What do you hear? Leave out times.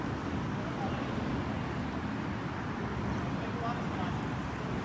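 Steady outdoor rumble with faint, distant voices of canoe polo players calling out on the water, and a few short sharp knocks.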